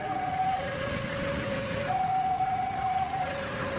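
Railway level-crossing warning alarm sounding an alternating two-tone, low and high notes of about a second and a half each, over the noise of a diesel locomotive and train running up to the crossing.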